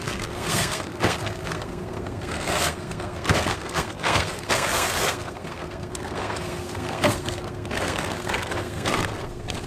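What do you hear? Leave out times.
Heavy cotton canvas of a Nordisk Asgard 7.1 tent and its canvas storage bag being handled and unpacked: irregular rustling, scraping and crunching as the bulky bundle is lifted, turned and pulled out of the bag.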